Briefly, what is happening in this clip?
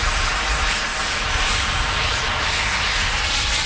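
Turbine engine of a radio-controlled model jet running as the jet rolls down the runway.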